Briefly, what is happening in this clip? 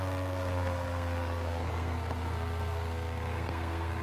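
Paramotor engine and propeller droning steadily in flight.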